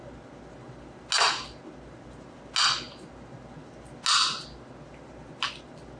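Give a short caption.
Kitchen knife cutting through a rolled egg omelette and striking a ceramic dinner plate.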